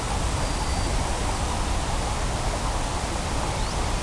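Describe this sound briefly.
Steady wind rumble and hiss on the quadcopter's microphone.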